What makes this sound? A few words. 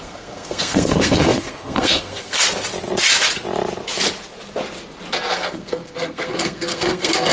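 handsaw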